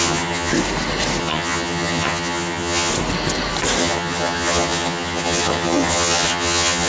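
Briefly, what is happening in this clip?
Scattered small clicks, taps and rubbing of plastic parts as a cordless drill's direction switch and brushless motor are pressed by hand into its plastic housing half.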